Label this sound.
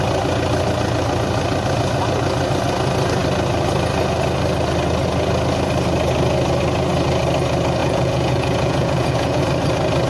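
tractor engine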